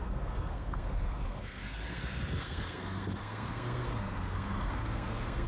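Diesel pickup truck running, a steady engine hum over low rumble and wind noise. The rumble eases about one and a half seconds in, leaving a steadier engine note.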